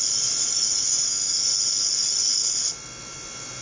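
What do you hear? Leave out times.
Ultrasonic test rig with a glass jar in a water bath giving a steady electrical buzz and whir, with several steady high tones.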